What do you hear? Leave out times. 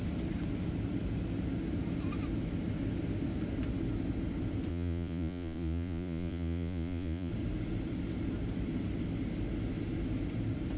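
Jet airliner cabin noise heard from a window seat: a steady low rumble of the engines and rushing air, even and unbroken, with the plane on descent.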